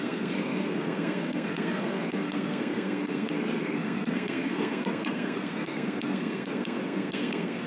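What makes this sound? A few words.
button clicks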